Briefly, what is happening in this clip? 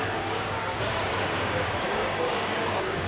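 Steady warehouse din: a continuous machine-like drone with the overlapping, indistinct voices of many people working.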